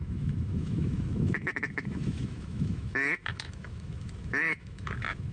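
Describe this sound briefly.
Duck call blown in mallard-hen quacks to draw ducks in to the decoys: single loud quacks and quick runs of several quacks, with pauses between.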